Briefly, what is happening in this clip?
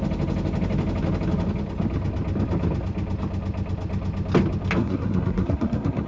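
Aixam Mega Multitruck's small two-cylinder Kubota diesel engine idling with a rapid, even chug.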